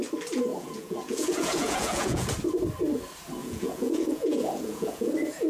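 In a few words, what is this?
pigeon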